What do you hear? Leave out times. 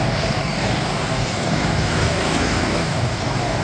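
Several go-karts running laps around an indoor kart track, a steady, loud motor noise that holds through the whole stretch.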